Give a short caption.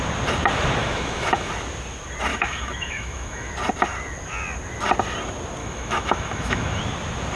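Broad-bladed kitchen knife slicing a red onion on a wooden chopping board.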